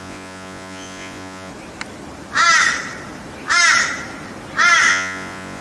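Laughing kookaburra giving three short, harsh calls about a second apart.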